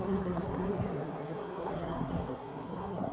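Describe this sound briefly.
SUV engine running as it drives off along a gravel track, a steady hum that eases slightly as the vehicle pulls away.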